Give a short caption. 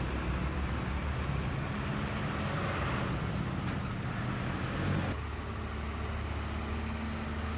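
Road traffic noise as a heavy tractor-trailer passes close by, with engine and tyre noise.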